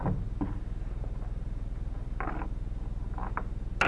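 Handling noises as a block of clay is set down on a work board and the plastic clay bag is moved: a few soft knocks and a brief rustle, then a sharp knock and rustle about four seconds in, the loudest sound. A steady low hum runs underneath.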